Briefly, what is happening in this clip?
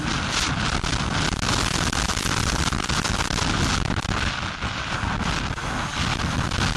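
Suzuki RM250 two-stroke motocross engine running hard under load, with heavy wind buffeting on the microphone covering much of it.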